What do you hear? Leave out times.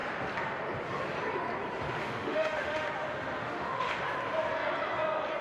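Ice rink ambience during a youth hockey game: many overlapping spectator voices and shouts in a large echoing hall, with scattered sharp knocks of sticks and puck on the ice and boards.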